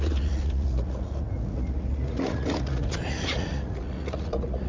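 A plastic toolbox being handled and its lid opened: a few separate knocks and clicks of latches and rattling tools over a low steady background hum.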